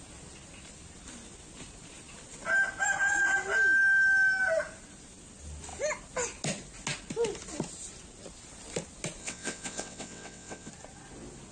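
A rooster crowing once, about three seconds in, ending in a long held note. Later comes a run of sharp knocks and taps, the loudest a little past the middle.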